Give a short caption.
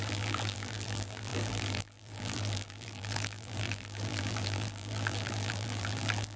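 Whole fish frying in hot oil in a pan, sizzling steadily with scattered crackles and pops as the skin crisps.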